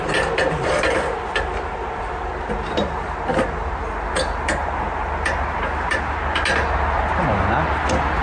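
Scattered light clicks and taps of hands working timber and fittings on a portable sawmill's steel bed, over a low steady rumble of distant road traffic.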